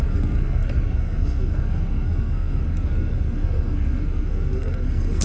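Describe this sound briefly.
Steady low rumble of a double-decker bus's engine and running gear, heard from inside the upper deck as the bus moves slowly in traffic.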